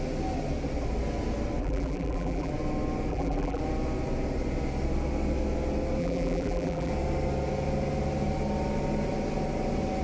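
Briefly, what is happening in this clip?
Scania K320UA bus's 9-litre five-cylinder diesel engine running steadily. Its note drifts slowly upward.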